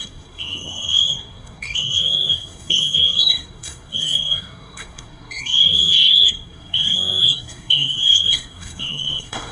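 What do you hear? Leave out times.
Black kite calling over and over.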